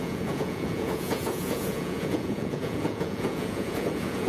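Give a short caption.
A train running along the line.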